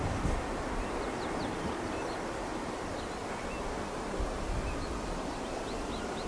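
Birds chirping over the faint, steady rumble of an Airbus A330-200 jet landing far off on the runway, with a faint rising whine near the end.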